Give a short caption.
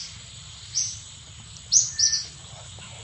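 A few short, high bird chirps.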